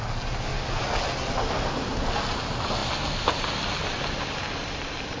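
Steady outdoor ambient wash, with one faint tick about three seconds in.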